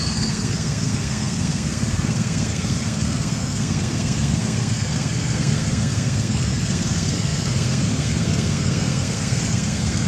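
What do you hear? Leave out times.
Steady low rumble of an idling engine, like a motor vehicle running.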